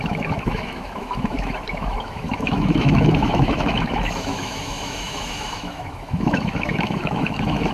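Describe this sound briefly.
Scuba diver breathing through a regulator underwater.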